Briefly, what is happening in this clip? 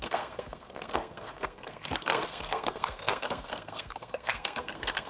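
Cardboard door of a Balea beauty advent calendar being torn open by hand, with the packaging inside crinkled and rustled: a run of irregular crackling and tearing.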